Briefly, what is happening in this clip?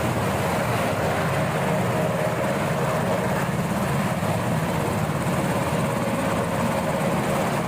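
Black Hawk military helicopter running loud and steady close by, its twin turbine engines and rotors turning as it sits on the ground.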